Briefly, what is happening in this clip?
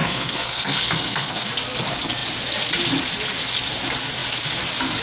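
Chopped onion sizzling as it fries in meat drippings in a stainless steel skillet, with a metal utensil scraping and clicking against the pan now and then as it is stirred.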